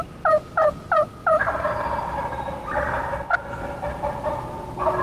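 Wild turkey gobbler gobbling in answer to a turkey call: five quick falling yelp-like notes, then a long, drawn-out gobble. Another quick run of short notes starts near the end.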